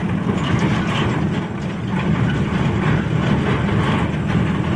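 Tata Super Ace mini truck's diesel engine running at low speed, heard from inside the cab as it drives along a bumpy dirt farm track, with light rattles from the cab.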